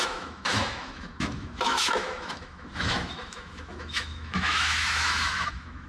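Drywall taping knife scraping over joint compound and paper tape on a drywall seam: a series of short, sharp strokes, then one longer wipe about four and a half seconds in.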